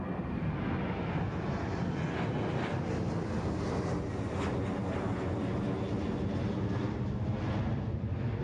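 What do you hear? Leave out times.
Airliner passing low overhead, its engines running with a steady, loud noise and a layered whine.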